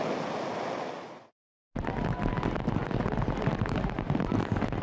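Torrential rain. First a steady rush of downpour and water pouring off eaves, which fades out about one and a half seconds in. After a short gap, heavy rain splashes on pavement and umbrellas with many sharp spatters.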